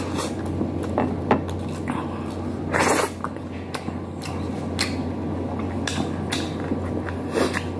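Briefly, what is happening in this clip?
Dishes and cutlery clinking during a meal.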